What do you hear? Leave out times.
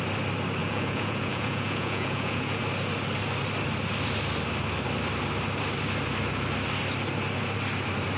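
Boat motor running steadily under way, with water rushing past the hull.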